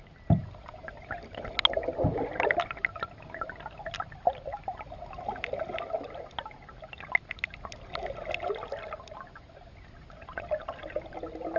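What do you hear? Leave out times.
Water gurgling and sloshing around a GoPro camera in its waterproof housing held under the surface, heard underwater.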